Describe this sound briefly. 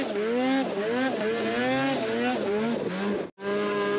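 Snowmobile engine being ridden hard, revving up and down over and over as the throttle is worked, with short steady stretches at high revs.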